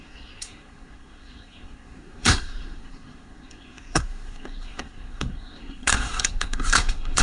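A spring-powered Tokyo Marui VSR-10 airsoft sniper rifle fires one sharp shot about two and a half seconds in, followed by a lighter click. Near the end comes a quick run of clicks and a rattle as the bolt is worked for the next shot.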